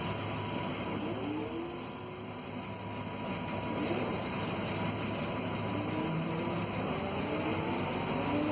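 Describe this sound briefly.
Volvo B7RLE bus's D7C six-cylinder diesel heard from inside the cabin, pulling hard through the gears of its ZF Ecomat 2 automatic.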